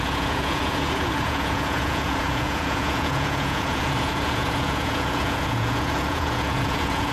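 Pierce Arrow XT fire truck's Detroit Diesel DD13 engine idling steadily.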